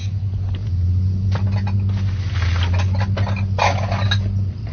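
A vehicle engine running with a steady low hum, with a few short rattling knocks about halfway through.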